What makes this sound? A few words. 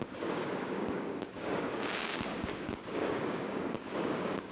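firework cake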